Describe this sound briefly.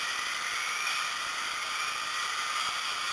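A steady hiss with little low rumble, holding at one level.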